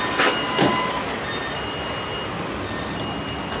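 A 2008 Ford Edge's 3.5 L V6 idling steadily while it warms up, its thermostat not yet open. Three sharp knocks come in the first second, and a thin high whine runs through the middle.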